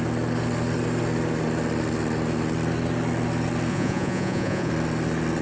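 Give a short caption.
Diesel engine of a 1983 Kubota G6200 riding mower, fitted with a homemade small turbocharger, running steadily as the mower drives across the lawn.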